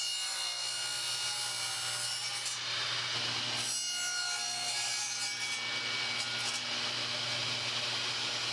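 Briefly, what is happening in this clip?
Craftsman 10-inch radial arm saw running steadily while its blade cuts a notch in a wooden board in repeated passes.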